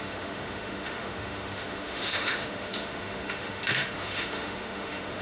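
Watermelon slices being eaten: a run of short, wet bites and slurps of the juicy flesh, the sharpest about three and a half seconds in, over a steady low hum.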